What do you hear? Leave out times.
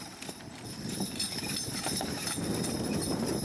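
Hooves of a pair of harnessed draft horses clip-clopping as they pull a carriage, with the metal harness fittings jingling.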